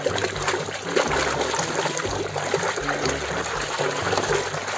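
A hand swishing and scrubbing a toy cement-mixer truck in a tub of thick muddy water: continuous sloshing and splashing that tails off near the end.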